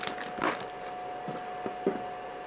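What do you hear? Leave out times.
Scattered clinks and knocks of a spatula against a stainless steel mixing bowl, with a plastic piping bag rustling as meringue is spooned in; the sharpest clink.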